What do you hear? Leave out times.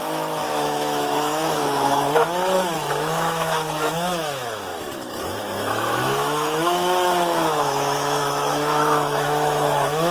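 Husqvarna 120 Mark II two-stroke chainsaw cutting through a stack of old wooden boards.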